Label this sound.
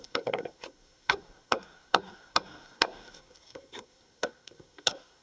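handsaw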